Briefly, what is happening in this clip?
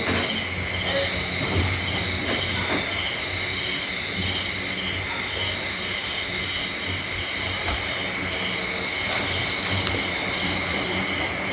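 Crickets chirping in a steady, rapidly pulsing chorus, with a steady high whine beneath.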